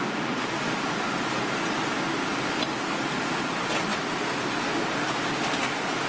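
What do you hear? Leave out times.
Steady rushing background noise with a few faint ticks of a cleaver against a bamboo cutting board as fish fillets are sliced.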